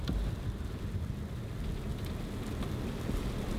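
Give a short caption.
Thunderstorm noise: steady rain and wind with a deep low rumble and a few faint ticks.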